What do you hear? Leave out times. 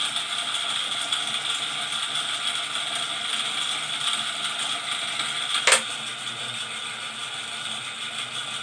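Pro-Ject VC-S record-cleaning machine: the platter drive runs with a steady whine of several tones and a few sharp clicks. This running noise has grown worse after about 60 records.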